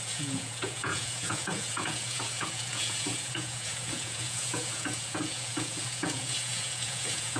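Chopped onion and garlic sizzling in a little olive oil in a small frying pan while a wooden spatula stirs them, scraping and tapping the pan in quick, irregular clicks. The onion is being sautéed until translucent. A steady low hum runs underneath.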